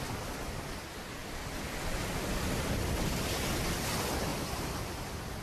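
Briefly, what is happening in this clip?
Sea waves washing in over a shallow shore, the hiss of surf swelling and easing several times, with some wind noise.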